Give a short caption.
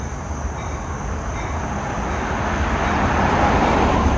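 NJ Transit commuter train sounding its horn for a grade crossing as it approaches.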